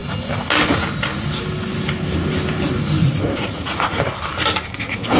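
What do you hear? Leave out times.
Hands handling and rustling fabric and a metal zipper on a sewing table, with scattered small sharp clicks and snips.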